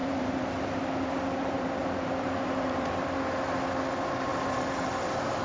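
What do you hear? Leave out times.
A steady mechanical hum with a constant low tone over a noisy rush, unchanging throughout.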